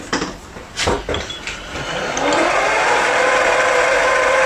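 Small milling machine's spindle motor switched on about two seconds in, its whine rising in pitch as it spins up to speed, then running steadily with the gear cutter turning free, not yet cutting. A few sharp clicks come before it, in the first second and a half.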